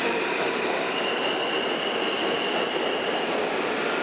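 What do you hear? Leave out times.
R160A-1 subway train.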